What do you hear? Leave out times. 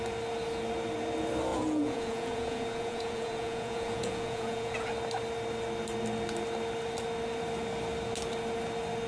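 Steady, even hum throughout.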